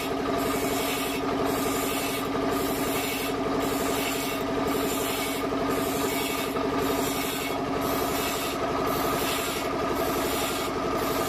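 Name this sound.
blade grinder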